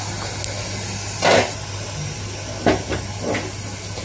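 Upturned metal kadhai knocking against the gas stove as it is turned a little at a time over the flame to cook the roti stuck to it. One loud clunk comes about one and a half seconds in and a few lighter knocks follow, over a faint steady hum.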